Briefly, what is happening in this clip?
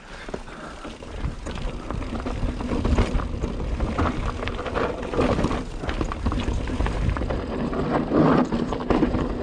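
Pivot Trail 429 mountain bike rolling over rocky dirt singletrack: continuous tyre noise and wind with frequent knocks and rattles as the bike hits rocks.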